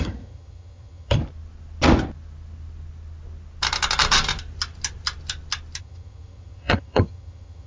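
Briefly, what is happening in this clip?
Kitchen handling sounds: a sharp clunk as a toaster oven door is opened, hard knocks of a wooden cutting board and a metal baking tray being set down and handled, and two runs of quick clicks.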